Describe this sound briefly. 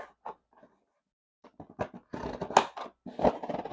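A cardboard shipping box and its packaging being handled and opened: a scatter of separate sharp knocks and scrapes.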